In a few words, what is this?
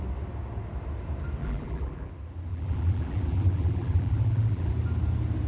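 road traffic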